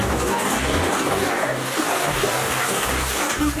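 Water splashing and sloshing in a bathtub as a person's legs move through it.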